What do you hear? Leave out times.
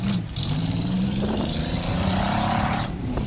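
Demolition derby car engines revving hard, their pitch rising and falling.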